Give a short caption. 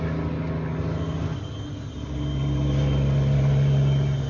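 Cummins ISX diesel engine of an International ProStar truck running loud and steady under load. Its sound drops briefly several times, as when the driver shifts between gears of the 18-speed transmission.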